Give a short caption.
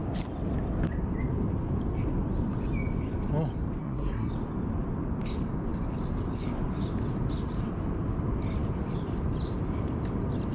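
Outdoor ambience of a mangrove channel: a loud, steady low rumble of noise, with an unbroken high insect drone and scattered short bird chirps.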